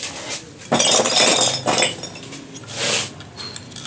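Plastic LED bulb housings and parts being handled on a workbench: a scratchy clatter of about a second, then a shorter one.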